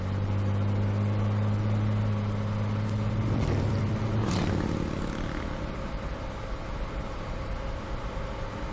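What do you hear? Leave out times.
1965 Chevrolet Corvair's rear-mounted, air-cooled flat-six engine running on the move, heard from a microphone at the back of the car, with tyre and road noise.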